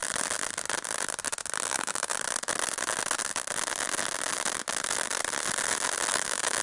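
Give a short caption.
Two Dominator pro ground fountains, a crackling fountain and a silver fountain, burning at once.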